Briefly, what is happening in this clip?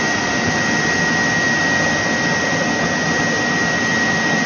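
Electric inflator blower running steadily, filling an inflatable bouncer with air: a steady rush of air with a steady high-pitched whine.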